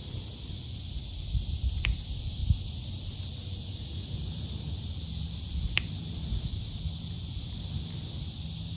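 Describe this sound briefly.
A steady, high-pitched drone of cicadas.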